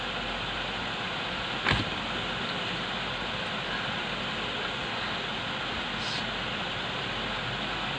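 Steady hiss of room noise, with a single sharp knock about two seconds in.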